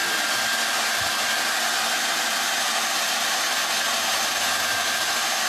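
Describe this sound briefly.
Handheld hair dryer running steadily: a rush of air with a high, steady whine over a lower hum.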